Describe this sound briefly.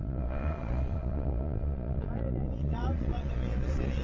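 Electric skateboard motors whining at a steady pitch while cruising, over a low rumble of wheels rolling on concrete.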